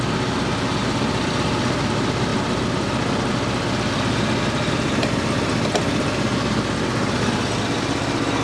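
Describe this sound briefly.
Small gasoline engine of a portable bandsaw mill running steadily.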